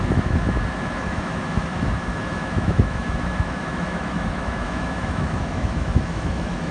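Commuter train rolling through the station with a steady low rumble, a few irregular wheel knocks and a faint steady high whine, with wind buffeting the microphone.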